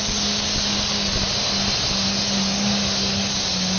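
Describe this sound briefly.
Diesel pulling tractor running flat out under load on a test pull.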